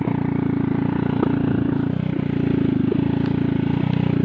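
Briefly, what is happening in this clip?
Motorcycle engine running steadily under way, with frequent short knocks and rattles as the bike jolts over a rough dirt trail.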